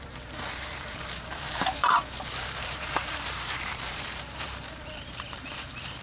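Soft handling sounds of gloved hands pulling apart and peeling jackfruit bulbs with knives over a steel tray, with faint crinkling and ticks. One short sharp sound stands out a little over one and a half seconds in.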